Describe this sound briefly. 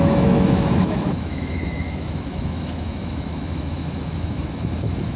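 Container freight train hauled by an ET22 electric locomotive running past.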